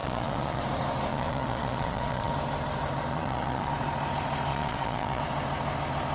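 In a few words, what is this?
fire engine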